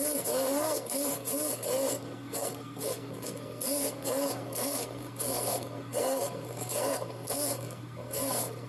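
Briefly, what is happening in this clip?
Small hobby servo's gear motor whirring in many short bursts as it swings its horn back and forth under joystick control. The bursts come in quick succession.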